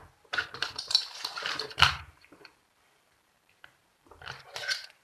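Hands handling wires and a circuit board on a tabletop: a cluster of small clicks and rustles for about two seconds with one sharp knock, then a shorter cluster of clicks.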